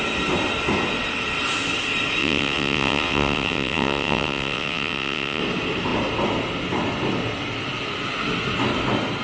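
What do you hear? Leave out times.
Thameslink Class 700 electric train pulling out of an underground platform.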